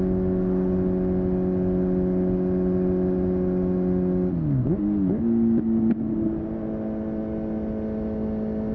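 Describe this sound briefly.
Kawasaki Z900 inline-four engine through an Akrapovic carbon full-system exhaust at steady highway cruise, holding one constant pitch.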